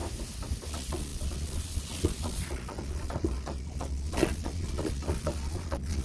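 Wooden stir stick stirring high build primer in a metal paint can, giving a run of light, irregular clicks and taps as the stick knocks and scrapes against the can.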